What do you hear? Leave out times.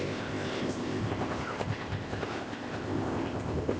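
Double-stack container well cars of a long freight train passing close by at speed: steel wheels rumbling steadily on the rails with a rapid clickety-clack over the rail joints.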